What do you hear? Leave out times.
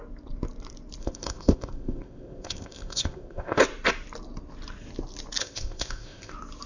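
Close-up crunching and chewing as a whole crab's body and legs are bitten into, the shell cracking in many irregular sharp crackles, with a few longer wet sucking and slurping stretches in between.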